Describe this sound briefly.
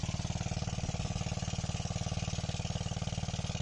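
A small engine starting up.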